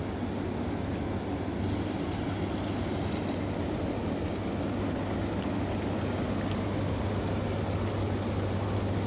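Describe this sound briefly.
Fiji Elite hot tub running with its jets on: a steady pump-motor hum under churning, rushing water.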